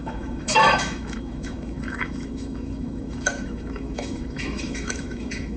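A person quietly chewing a mouthful of food, with a fork striking a glass plate in one sharp, ringing clink about half a second in and faint small cutlery clicks after it.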